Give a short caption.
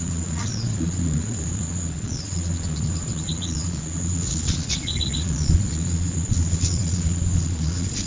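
Insects chirring in one steady high-pitched tone.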